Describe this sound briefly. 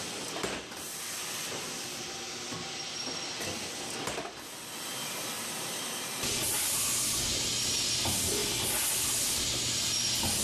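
Automatic rotary pouch packing machine running: a steady hiss of compressed air with scattered mechanical clicks and knocks from its grippers and mechanisms.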